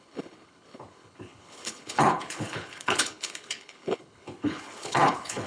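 Bench-mounted lever crimping tool pressing a double ferrule onto snare cable: two rounds of sharp metallic clicks and clanks, about two and five seconds in, one for each of the two crimps.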